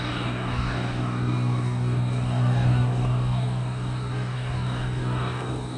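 Cessna 182 single-engine propeller plane climbing away after a short-field takeoff. Its steady engine-and-propeller drone swells to a peak about halfway through, then fades as the plane flies off.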